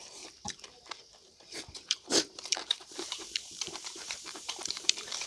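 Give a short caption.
Close-miked eating sounds: chewing, wet mouth clicks and smacking as two people eat rice and smoked pork with bamboo shoot by hand, with a few louder sharp bites.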